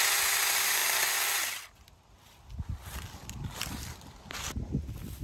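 Saker 4-inch cordless electric mini chainsaw running at a steady high whine for about two seconds, then switched off and spinning down. A few faint rustles and knocks follow.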